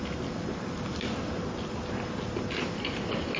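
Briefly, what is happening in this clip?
A person biting into and chewing a sushi burrito wrapped in nori seaweed.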